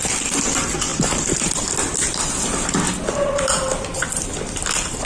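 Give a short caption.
Crisp fried puri being torn by hand on a stainless steel plate: irregular crackles and sharp clicks of fingers and bread tapping against the steel.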